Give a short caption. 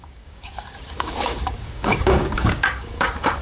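White plastic attachments of a Xiaomi Mi G10 cordless stick vacuum being handled and fitted together: a run of sharp plastic clicks and knocks, with short pauses.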